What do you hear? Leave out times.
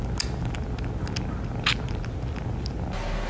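Kitten nuzzling and mouthing at a person's chin close to the microphone: a dozen or so irregular sharp little mouth clicks and smacks over a low steady purr.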